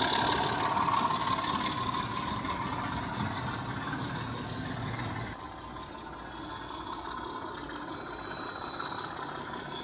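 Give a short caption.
DCC sound decoder in a Bachmann Class 25 model locomotive, playing SWD's U-Drive recording of a Class 25 diesel engine through a double iPhone mini speaker.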